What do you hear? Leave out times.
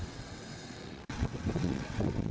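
Low rumble and hiss of outdoor noise on a camera's built-in microphone.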